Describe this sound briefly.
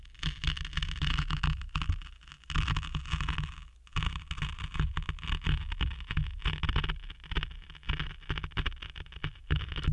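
A paper towel being slowly torn, picked up through the wood by a piezo disc contact microphone glued to a wooden box: a dense, uneven crackle of individual fibers tearing and breaking.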